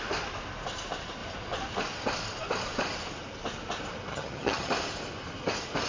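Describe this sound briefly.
Container flat wagons of a freight train rolling past, their wheels clacking over the track in an uneven run of sharp clicks over a steady rumble.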